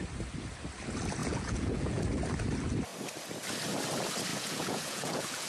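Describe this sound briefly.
Wind noise on the microphone over water sloshing as a rake is worked into a beaver dam's sticks.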